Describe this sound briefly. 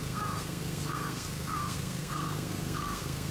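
A domestic cat purring steadily.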